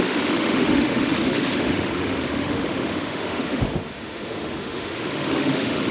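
Steady wind and surf noise on a shingle beach, with a gust thumping on the microphone about three and a half seconds in.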